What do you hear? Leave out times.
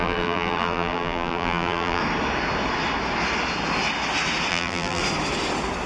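Boeing 747-400 jumbo jet on final approach, its four Pratt & Whitney PW4056 turbofan engines making a loud, dense jet noise with a faint high whine.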